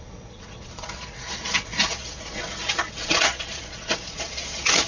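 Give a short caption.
Irregular clicks and knocks of cookware and utensils being handled.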